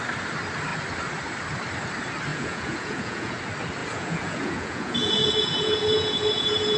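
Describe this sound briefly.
Steady roar of road traffic passing beneath an elevated roadway.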